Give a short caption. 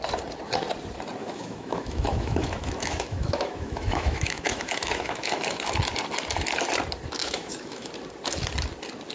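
Hands opening a cardboard blind box, with sharp cracks and scrapes as the flaps are torn open.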